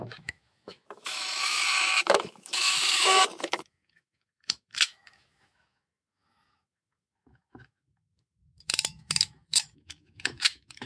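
Hands fitting a mains cable and small terminal parts into a plastic electrical junction box: a loud scraping rustle lasting a couple of seconds, then scattered clicks, and near the end a quick series of sharp plastic clicks and knocks.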